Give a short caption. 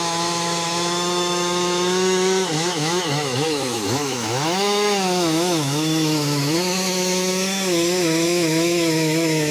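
Stihl MS 462 two-stroke chainsaw cutting through a thick walnut trunk, running under load at a steady pitch.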